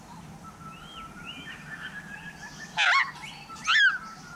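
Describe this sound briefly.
Australian magpie carolling.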